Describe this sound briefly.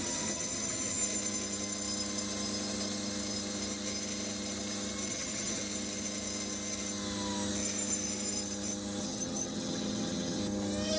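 Small pencil die grinder running at high speed with a steady high whine, its bit blending and reshaping weld in a cylinder head's combustion chamber.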